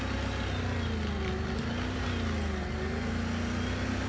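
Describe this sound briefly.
ATV engine running hard off-road, its pitch rising and falling again and again as the throttle is worked.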